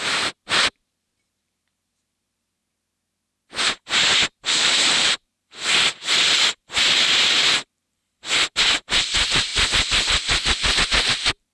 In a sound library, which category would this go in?
Sound effects > Objects / House appliances